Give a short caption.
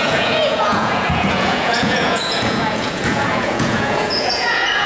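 A basketball being dribbled on a gym floor, with short sneaker squeaks and spectators' voices echoing in the hall.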